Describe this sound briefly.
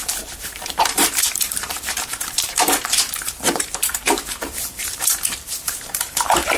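Hands being washed in a filled wash hand basin.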